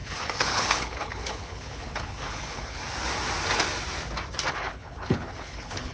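Rustling and crinkling of a large wall sticker sheet being handled and pressed on, with a few light knocks and taps in between.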